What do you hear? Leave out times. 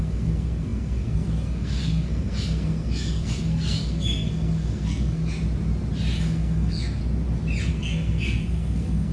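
Red-handed tamarin giving many short, high-pitched chirps and squeaks in irregular clusters, over a steady low hum.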